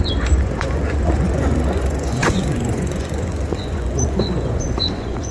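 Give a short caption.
A small bird chirping: short, high chirps, a few early on.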